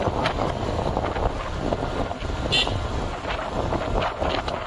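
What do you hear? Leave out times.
Wind buffeting the microphone over the steady rumbling noise of a moving motorbike.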